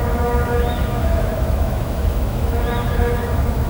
Listening to the city from the 16th floor of Anstey’s building, Saturday night…
from the playlist: Seven City Soundscapes: